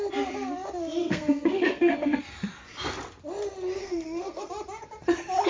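Nine-month-old baby laughing in two long runs of giggles. A short puff of breath from someone blowing at the birthday candles comes between them, a little after two and a half seconds in.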